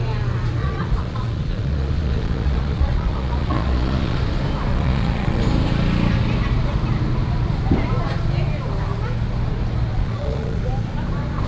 In the square of the temple, Birds sound, traffic sound, The sound of nearby markets